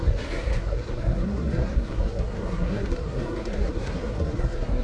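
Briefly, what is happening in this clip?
Wind rumbling on the microphone while riding a bicycle, with a steady hiss of tyres on wet road.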